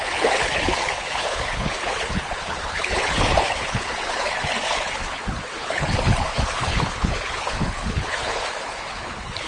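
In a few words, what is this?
wind and waves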